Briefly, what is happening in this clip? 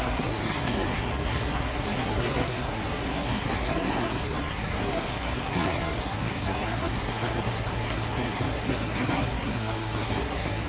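Passenger train running, heard from inside the carriage: a steady rumble of wheels on rails.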